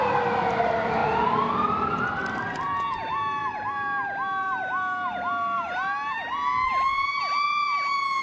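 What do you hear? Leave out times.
Several fire trucks' sirens sounding together on an emergency run.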